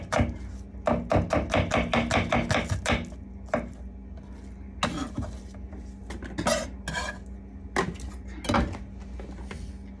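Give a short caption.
Chef's knife chopping shallots on a wooden cutting board.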